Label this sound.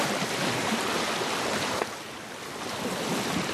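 waves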